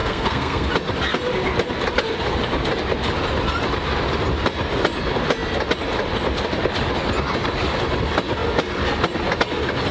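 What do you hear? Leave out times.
Loaded covered hopper cars of a grain train rolling past close by: a steady rumble of steel wheels on rail, with frequent clicks as the wheels cross rail joints.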